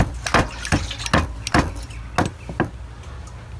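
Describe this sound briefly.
Cleaver chopping raw chicken feet on a wooden chopping block.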